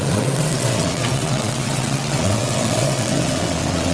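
Nissan 240SX drift car's engine running steadily at low revs, close by as the car rolls slowly past.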